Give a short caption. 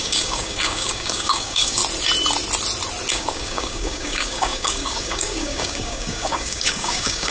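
Close-up eating sounds: a person chewing mouthfuls of dal and rice, and fingers mixing rice on a steel plate. Small clicks are scattered throughout.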